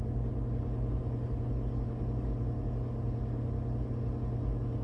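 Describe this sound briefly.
Steady low hum of room tone, unchanging throughout, with several faint steady tones above it.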